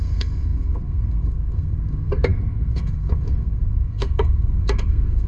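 Irregular sharp clicks from the front drum-brake shoe adjuster of a 1963 VW Beetle being turned with a screwdriver through the adjusting hole in the drum. Most of the clicks come in the second half, over a steady low hum.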